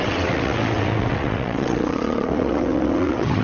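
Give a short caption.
Motocross dirt bike engine being ridden hard, its pitch rising and falling again and again with the throttle, heard close up from a helmet-mounted camera.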